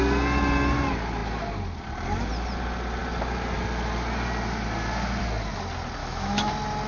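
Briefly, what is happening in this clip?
Schaeff wheel loader's diesel engine running under load as it pushes and levels soil, its note rising and falling as the bucket works.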